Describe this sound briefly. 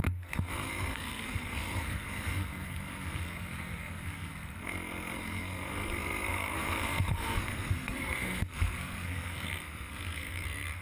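Motocross bike engine revving up and down as the rider works the throttle around a dirt track, heard from a helmet camera, with wind noise over the microphone and a few sharp knocks.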